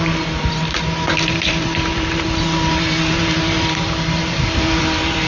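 A few sharp plastic clicks about a second in, as hands work the controls on the engine of a RedMax CHTZ2400 hedge trimmer that has not yet been started. A short rush of noise comes at the very start, and a steady low hum runs underneath.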